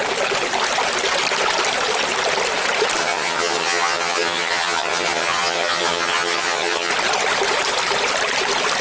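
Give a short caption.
Running water rushing steadily, like a stream: an even, hissy wash with no rumble beneath it.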